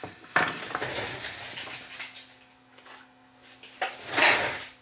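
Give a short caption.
Small metal hand tools and parts clattering and rattling on a workbench in two bursts.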